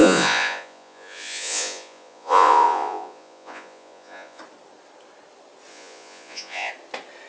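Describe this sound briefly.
A man breathing hard.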